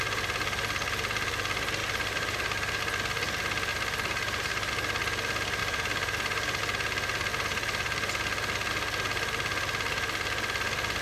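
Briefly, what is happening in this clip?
Steady, unchanging machine hum with a constant higher whine, like a motor running, and no sound of the game itself.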